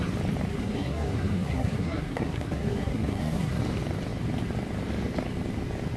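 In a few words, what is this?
cat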